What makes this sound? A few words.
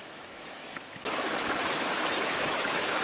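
stream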